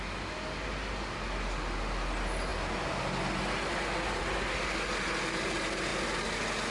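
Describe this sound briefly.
Street traffic: a road vehicle passes.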